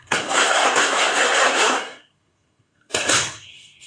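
Cooking noise from a pan of tomato gravy: a rasping scrape lasting about two seconds, then it cuts off to silence, and a second short scrape comes near the end.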